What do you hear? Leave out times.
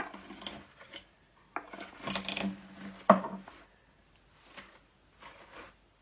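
Hands working carded wool on a Louet electric drum carder: irregular scraping and rasping as the fibre is pulled off the needle-covered drums, with sharp clicks and knocks against the machine and short quiet gaps between.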